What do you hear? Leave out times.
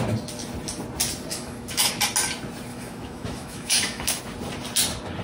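Someone rummaging for the next item.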